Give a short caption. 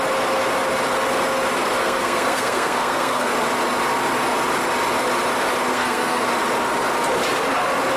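Steady mechanical running noise of a metal-tube spiral-forming machine as it twists flutes into a steel tube, with a faint hum that comes and goes.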